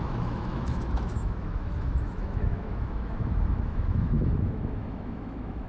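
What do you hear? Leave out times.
City street traffic: the steady rumble of passing cars and other road vehicles.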